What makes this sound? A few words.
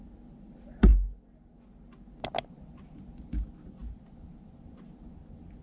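laptop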